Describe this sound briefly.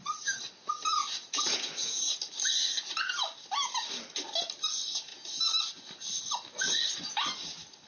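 Recorded puppy whimpering and crying, played back.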